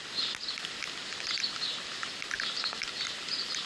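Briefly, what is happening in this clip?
Steady rain hissing on a puddle.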